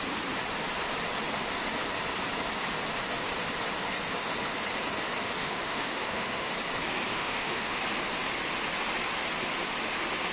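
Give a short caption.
Small waterfall splashing down a granite rock face into a stream, a steady rush of falling water.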